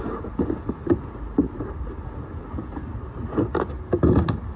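Cardboard box being cut and torn open and a bubble-wrapped brake caliper pulled out, with a string of sharp rips, crinkles and knocks. The loudest is a short cluster about four seconds in.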